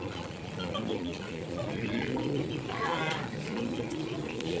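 A flock of Muscovy ducks giving soft, low cooing calls that rise in pitch, several overlapping at about one a second. A single sharper call comes about three seconds in.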